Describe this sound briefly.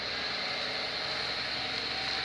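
Fiatagri 980 DT tractor's diesel engine running steadily as the tractor drives slowly, growing gradually louder as it comes closer.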